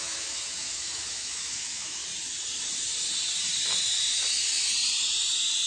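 Gravity-feed paint spray gun on a compressed-air hose hissing steadily. The hiss grows louder and sharper over the last couple of seconds.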